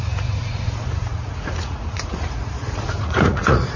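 Low steady outdoor rumble, then near the end two quick sharp clacks as the driver's door handle of a 2023 Toyota Hilux is pulled while the door is still locked.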